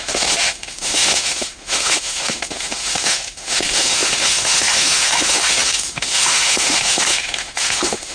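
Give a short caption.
Hands rubbing and turning pieces of raw fish in a metal bowl.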